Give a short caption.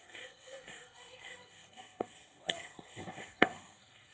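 A rolling pin rolling flour-dusted dough on a round wooden board.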